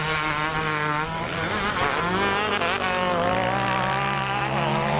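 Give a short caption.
Motocross bike engines revving on the track, the pitch climbing and falling again and again as riders work the throttle.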